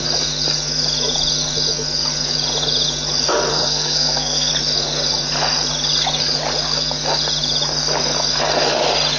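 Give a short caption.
Night insects chirping steadily in an even, pulsing chorus, over a steady low hum. Faint clicks and rustles come and go.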